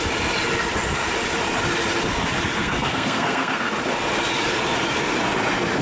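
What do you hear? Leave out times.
Electric-hauled freight train of open wagons passing close by, wheels clattering over the rail joints.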